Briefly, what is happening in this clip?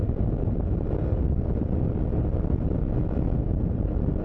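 Motorcycle cruising at steady highway speed: wind rushing and buffeting over the microphone, with a steady engine drone underneath.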